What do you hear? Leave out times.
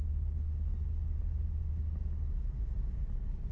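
Steady low rumble of a car driving, heard from inside the cabin: road and engine noise.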